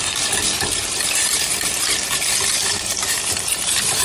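Wire whisk stirring brown rice farina (grits) in a stainless steel saucepan: a steady scraping swish.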